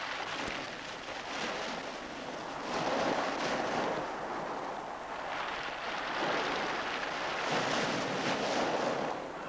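Sea surf: waves rolling in and breaking on a pebble beach, a rushing noise that swells about two and a half seconds in and again in the second half.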